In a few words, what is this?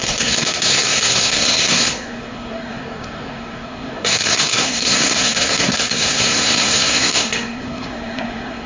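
welder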